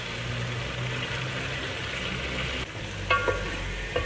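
Potato and aubergine pieces sizzling steadily in oil and masala in a steel pot while being stirred with a wooden spoon, with a short squeaky scrape a little after three seconds in.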